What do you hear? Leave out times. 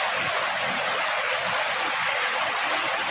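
Steady rush of flowing river water, an even, unbroken noise.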